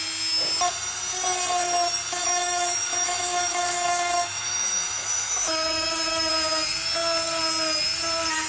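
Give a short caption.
Hand-held rotary tool with a sanding drum whining steadily as it sands the telephone's plastic housing, its pitch stepping up and down now and then as it bears on the surface.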